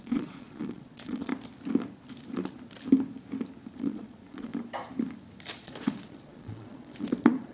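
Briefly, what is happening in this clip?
Close-up chewing of a dry, dusty piece of Orsk cream edible clay.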